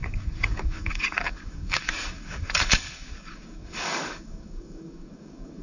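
Handling sounds from a 10 mm semi-automatic pistol between shots: a few sharp clicks, the loudest about one and a half and two and a half seconds in, then a soft rustle as the pistol is raised to aim.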